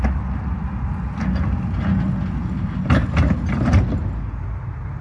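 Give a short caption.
7¼-inch gauge miniature train rolling slowly along its track.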